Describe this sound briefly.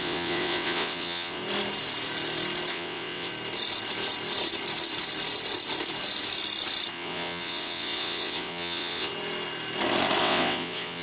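A turning tool cutting a large jacaranda bowl blank spinning on a lathe: repeated bursts of hissing, scraping cuts as the tool is pushed into the wood and eased off, over the steady hum of the running lathe.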